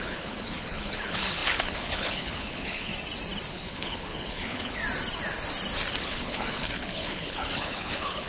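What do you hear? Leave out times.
A steady high-pitched drone of insects.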